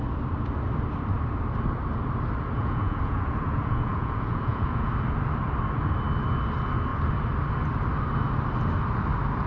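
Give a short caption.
Steady outdoor background noise: a low wind rumble on the microphone over a constant distant traffic hum.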